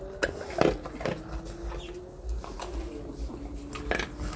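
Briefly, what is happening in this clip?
Dogs taking treats from a hand, with sharp clicks of snapping jaws and chewing.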